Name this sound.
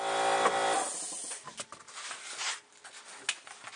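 impact wrench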